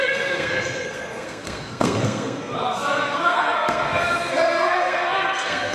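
Basketball being bounced on a sports-hall court amid shouted voices from players and the bench, echoing in the hall, with a sharp knock about one and a half seconds in.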